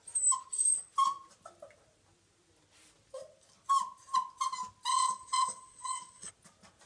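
Miniature poodle puppy whining and whimpering in short high-pitched cries, with a thin high whine in the first second and a quick run of about six whimpers about four seconds in. The whining is the sign of a puppy anxious and hesitating at the top of the stairs, afraid to go down.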